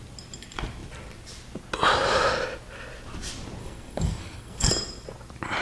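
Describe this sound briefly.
Double-braid polyester trampoline lacing being drawn by hand through metal grommets: a few drawn-out rubbing pulls, with several short clicks and taps between them.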